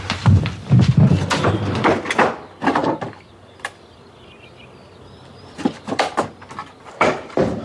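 Doors and cupboards being opened and shut, a quick irregular run of knocks and bangs for about four seconds, a short lull, then more knocks near the end.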